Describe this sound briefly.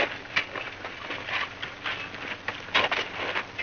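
Irregular knocks, chops and scrapes of hand tools (axes, picks and shovels) cutting wood and digging into earth and rock, from several workers at once.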